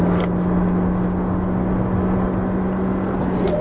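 Toyota Vitz hatchback's engine at speed on a circuit, heard from inside the cabin: one steady engine note over tyre and road noise, held until the note breaks off near the end.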